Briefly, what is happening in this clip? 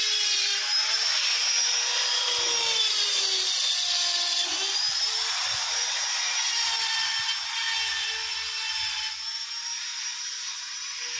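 Handheld rotary die grinder carving white marble: a steady high whine whose pitch dips and recovers again and again as the bit bears into the stone.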